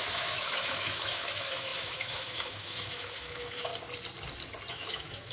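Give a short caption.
Milk poured from a jug onto roasted makhana (fox nuts) in a pan: a steady splashing pour that starts suddenly and grows gradually quieter.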